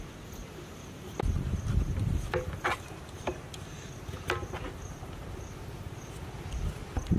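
Small kitchen knife slicing through raw potatoes, a few sharp, irregularly spaced clicks as the blade cuts through and hits the board, over the steady chirping of insects.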